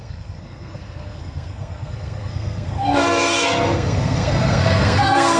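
Norfolk Southern freight train's diesel locomotives approaching with a building low rumble, then the lead locomotive's multi-tone air horn sounds: a short blast a little over halfway in and a second, held blast near the end, both loud as the engines pass close.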